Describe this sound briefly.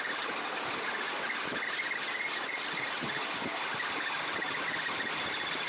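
Spinning reel cranked in spurts to bring in a hooked fish, its gears whirring in quick pulses, over steady wind and wave noise.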